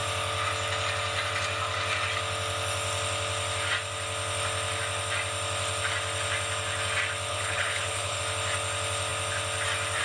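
Nebulizer air compressor running with a loud, steady low hum and a hiss over it, driving air through the tubing to mist medicine into the face mask.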